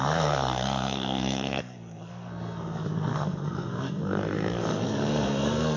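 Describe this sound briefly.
Off-road race engines revving hard, their pitch climbing and dropping again and again as the machines accelerate, shift and pass.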